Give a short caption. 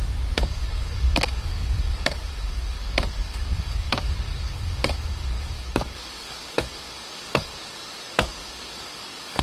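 Wooden mallet striking the top of a stake, driving it into the ground.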